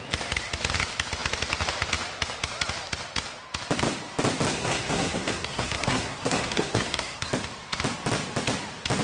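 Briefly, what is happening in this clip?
Aerial fireworks going off in a dense, rapid barrage of bursts and crackling.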